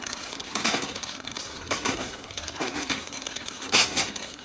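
Flow-wrap packing machine running while wrapping clutch plates in plastic film: four metallic clacks about a second apart, the last one loudest, over a low steady motor hum.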